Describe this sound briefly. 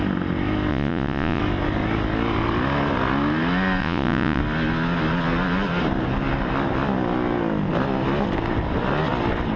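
Kawasaki KX250F four-stroke single-cylinder motocross engine being ridden hard, heard close up from on the bike. Its pitch climbs and drops over and over as the throttle is opened and shut.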